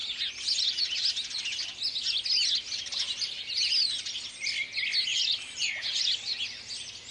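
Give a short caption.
A dense chorus of small songbirds chirping and trilling, many calls overlapping.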